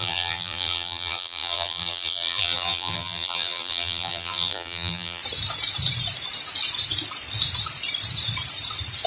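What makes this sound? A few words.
rain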